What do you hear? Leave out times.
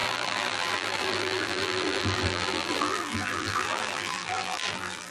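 Small 2800 rpm Miele spin dryer spinning a load, its drum whirring and water gushing out of the drain.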